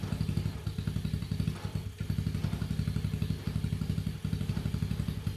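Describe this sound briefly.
Cold GY6 four-stroke single-cylinder scooter engine running in a Honda Ruckus after sitting unused.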